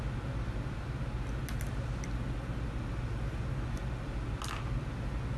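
Makeup brushes being handled, giving a few light clicks and taps: a quick double click about one and a half seconds in and a sharper click about four and a half seconds in, over a steady low hum.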